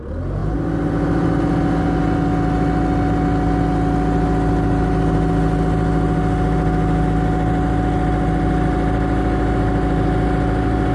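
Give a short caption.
Excavator's diesel engine running at a steady speed, a continuous hum made of several steady tones.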